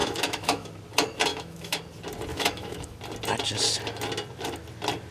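A hand nut driver clicking as it ratchets back and forth, backing out a 5/16 sheet-metal screw from the condenser's service panel. There are several sharp clicks a second, unevenly spaced.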